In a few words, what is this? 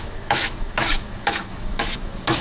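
spatula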